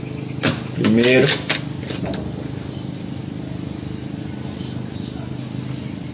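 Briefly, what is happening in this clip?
Two shots from a PCP T-Rex 5.5 mm pre-charged pneumatic air rifle firing 20-grain (1.30 g) slugs: each a single sharp report.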